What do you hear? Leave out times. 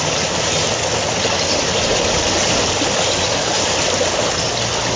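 Shallow river water running over a stony riffle: a steady rush and trickle.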